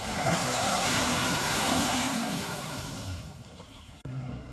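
Off-road 4x4 engine revving under a heavy hiss of noise that dies away about three and a half seconds in. A steady engine hum cuts in abruptly near the end.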